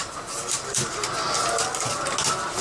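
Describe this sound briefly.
Sporadic small clicks, taps and scrapes of hand tools and plastic parts on a laptop palmrest being worked on by hand.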